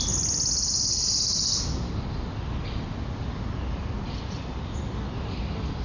There are bird trills in the forest in this nice and warm sunny day. Human voices, dog barking and the voices of other birds are also heard sometimes.
Recorded with Zoom H2n, 2ch surround mode.